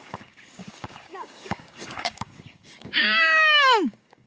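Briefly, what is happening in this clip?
Rustling and clicks of a phone being handled and carried in the mouth.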